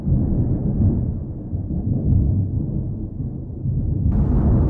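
Rolling thunder, a deep rumble that swells and fades in waves. About four seconds in, the hiss of heavy rain comes in suddenly.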